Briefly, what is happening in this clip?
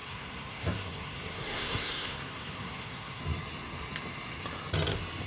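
Chunks of daikon radish being picked out of a metal colander and set into a pan of oden broth: scattered light knocks and small wet sounds over a steady faint hiss.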